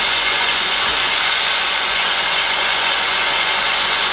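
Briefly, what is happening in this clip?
McCloud River Railroad No. 19 steam locomotive standing with a steady hiss of steam.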